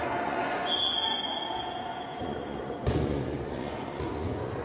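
Thumps of an air volleyball being hit during a rally, echoing in a sports hall, with a background murmur of voices. The loudest hit lands about three seconds in, and a high steady tone sounds for about a second and a half near the start.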